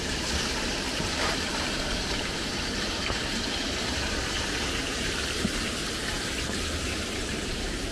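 Steady running water, with a few faint clicks.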